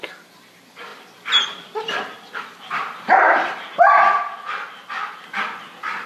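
German Shorthaired Pointer barking and yipping in short, quick calls while it chases a spot of light, with two loud barks a little past the middle and softer ones after.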